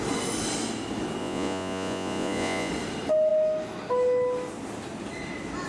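R-46 subway car running through a tunnel with a steady rumble of wheels on track. Two short, loud horn blasts come a little past halfway, the second with two pitches at once.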